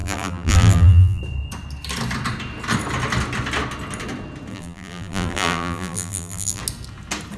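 Doors being opened and passed through: a heavy door thump about half a second in, a brief thin squeak, then another sharp knock and small clicks of door hardware near the end.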